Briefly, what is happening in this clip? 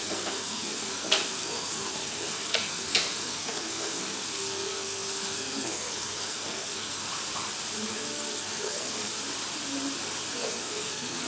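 Hot oil sizzling steadily in a steel wok as chopped ingredients fry.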